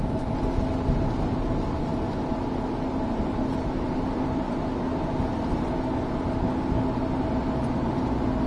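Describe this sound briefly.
Steady road noise from a car cruising on the expressway, heard from inside the cabin: an even rumble of tyres and engine with a constant hum.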